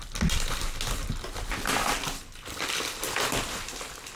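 Padded mailer and bubble wrap crinkling and rustling as the envelope is slit and torn open and a bubble-wrapped box is pulled out. A few sharper crackles come irregularly, about half a second in, around two seconds and again near three and a half seconds.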